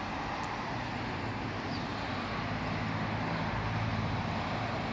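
Steady road traffic noise, a low hum of car engines and tyres that swells slightly about four seconds in.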